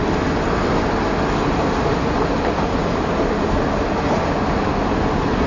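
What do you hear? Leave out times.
Steady in-cab noise of a VW Worker 15-180 4x4 truck driving on a highway: the diesel engine running under road and tyre rumble, with a faint engine tone drifting slowly in pitch.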